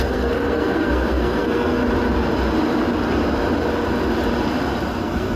Sound effects > Vehicles
tram-samsung-6
tram, vehicle, outside